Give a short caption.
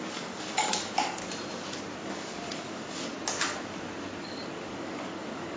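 Hands handling and fitting parts on a small air compressor: a handful of sharp plastic and metal clicks and knocks over a steady low hum.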